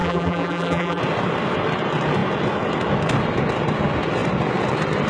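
Exploding fireworks stock crackling and popping in scattered sharp reports, heard over the steady rumble of a moving car.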